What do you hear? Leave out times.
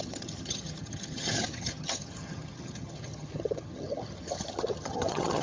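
Racing pigeons cooing.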